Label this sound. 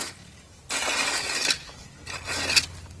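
rake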